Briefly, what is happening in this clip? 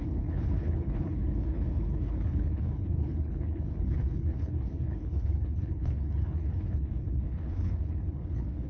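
Airliner cabin noise as the plane rolls along the runway after landing: a loud, steady low rumble of the engines and the wheels on the runway, heard from inside the cabin.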